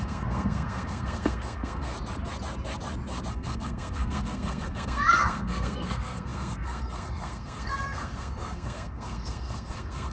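Microfiber towel scrubbing a plastic bumper trim piece, wet with isopropyl alcohol to rub off leftover paint drips: a steady rubbing, with two short high chirps about four and a half and seven and a half seconds in.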